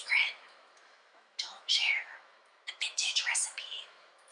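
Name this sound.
whisper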